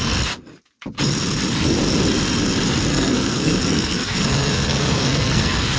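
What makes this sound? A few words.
power drill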